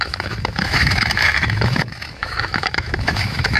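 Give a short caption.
Nordic touring skate blades gliding and scraping over clear lake ice, a continuous uneven hiss with a low rumble beneath.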